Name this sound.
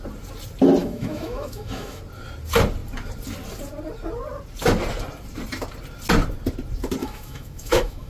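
knocks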